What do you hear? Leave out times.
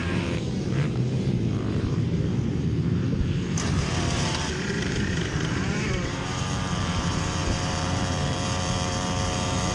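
Small dirt bike's engine running on a motocross track, heard from the rider. The engine note rises and falls with the throttle.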